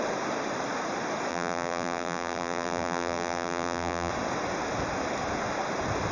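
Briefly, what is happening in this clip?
Steady rush of river rapids pouring over and around boulders.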